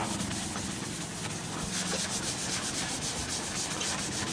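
Foam applicator pad rubbed by hand back and forth over a car's painted body panel, buffing in scratch-remover compound: a steady, rhythmic rubbing swish.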